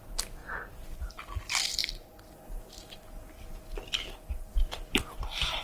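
Close-miked crunching as a person bites into and chews a crispy breaded McDonald's nugget: a run of irregular crisp crunches and crackles.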